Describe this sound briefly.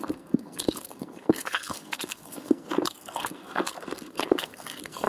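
Continuous crunchy chewing and biting, like an animal grazing on grass, made of many quick crackling clicks.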